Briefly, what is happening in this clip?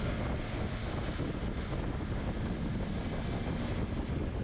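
BMW S1000XR's inline-four engine running under way.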